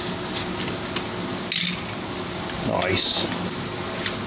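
Small clicks and clacks of a DeWalt cordless grinder being taken apart by hand: the plastic housing and screws handled on a workbench, with one sharper clatter about two seconds in.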